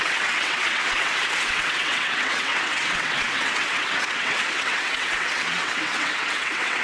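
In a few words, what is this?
applause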